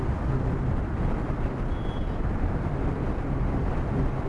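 Motorcycle riding along a road: steady wind rush on the action camera's microphone over the bike's running engine and road noise.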